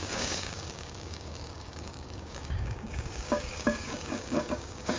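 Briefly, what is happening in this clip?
Beef patties and pancetta sizzling on a MoJoe griddle plate.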